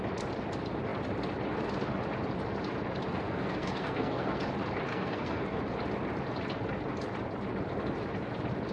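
Torrential rain falling steadily: a dense, even hiss with scattered sharp ticks of drops striking.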